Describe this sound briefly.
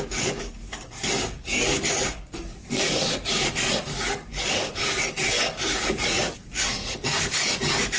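Hand sanding the edge of a small thin wooden piece with sandpaper wrapped around a wooden block.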